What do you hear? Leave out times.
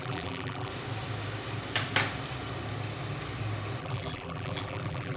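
Tomato-and-spice masala bubbling and sizzling steadily in oil in an aluminium pressure cooker, over a low steady hum.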